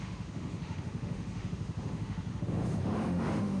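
Town-centre traffic noise, a steady low rumble that swells as a vehicle passes near the end.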